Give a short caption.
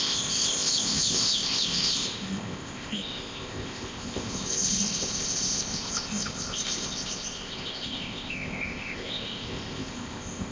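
A small songbird singing in long, fast trilled phrases, repeated several times with short pauses between them.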